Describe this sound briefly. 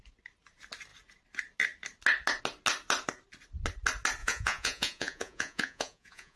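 Clear plastic wrap crinkling and small hard plastic toy furniture pieces clicking and tapping as they are handled, in bursts of crackle and quick runs of clicks with short pauses between.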